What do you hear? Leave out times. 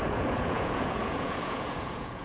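Sea waves breaking and washing back.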